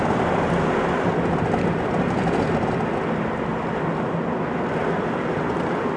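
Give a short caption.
Car driving on a country road, heard from inside the cabin.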